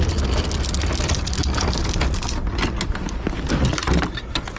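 Loaded fishing cart rolling over concrete: a steady rumble from its wheels, with the gear on it rattling and clattering, and a louder knock about four seconds in.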